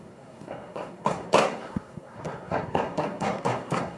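Steel CV boot band clamp being closed and locked by hand around a rubber boot on an ATV half shaft: a few sharp metal clicks, the loudest between one and two seconds in, then a quick run of lighter clicks as the clamp is worked into place.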